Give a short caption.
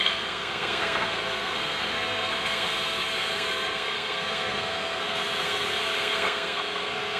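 Sawmill band saw running without a break as it rips a pulai (Alstonia) log lengthwise into boards, a steady machine noise with an even whine.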